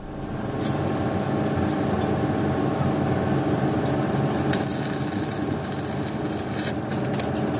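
Metal lathe running while a cutting tool turns down a spinning steel wheel rim: a steady machine drone with the scrape of steel being cut. Near the end a rapid, regular ticking comes in.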